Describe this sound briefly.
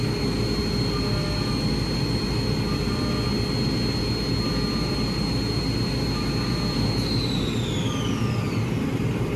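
Epilog laser engraver running a raster engraving job on a keychain.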